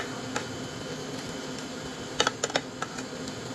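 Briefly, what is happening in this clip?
Metal spoon and fork clinking and scraping against a ceramic plate in scattered sharp taps, some in quick clusters, over a steady background hum.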